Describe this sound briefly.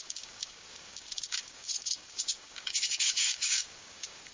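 Small drill bit boring through a thin aluminium plate.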